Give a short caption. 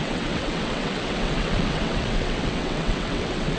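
Steady, even outdoor ambient noise with no distinct events.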